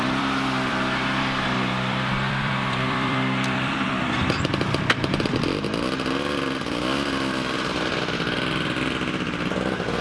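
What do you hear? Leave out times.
Ski-Doo snowmobile engine idling steadily.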